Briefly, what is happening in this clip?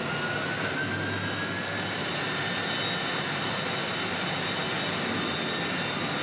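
CNC router spindle running at speed while its bit routes a groove into a wooden door panel.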